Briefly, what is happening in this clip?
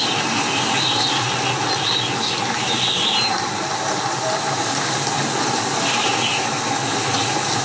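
Strong storm wind blowing, a steady rushing noise.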